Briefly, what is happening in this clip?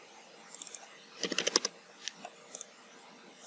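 Clicks of a Logitech B175 wireless mouse and taps on a computer keyboard, in about eight short bursts of a few clicks each.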